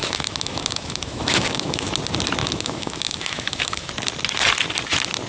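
Small kindling fire of dry twigs and dead leaves crackling as it catches, with many sharp, irregular crackles.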